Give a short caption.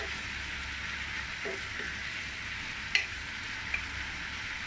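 Chicken pieces and teriyaki sauce sizzling steadily in a hot frying pan as a wooden spatula stirs them. A few light knocks of the spatula on the pan come through over the sizzle.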